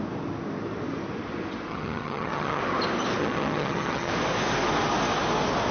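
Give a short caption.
A vehicle passing close by.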